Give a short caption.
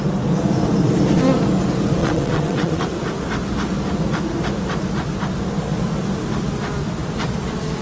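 A mass of honeybees buzzing in a steady low hum over an opened nucleus hive, swelling slightly part way through, with scattered faint clicks.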